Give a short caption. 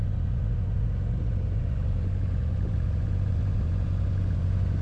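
JCB 8018 mini excavator's diesel engine running steadily.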